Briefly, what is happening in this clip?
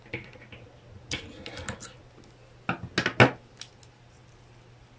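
Hard resin parts of a ball-jointed doll clicking and scraping against each other as they are handled, in irregular short knocks.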